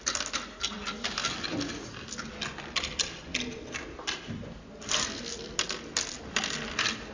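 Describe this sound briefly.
Hard oware seeds clicking against the wooden pits of an oware board as a player picks them up and sows them one by one. The clicks come in quick irregular runs in two spells.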